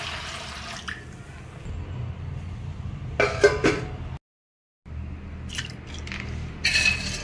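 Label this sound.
water pouring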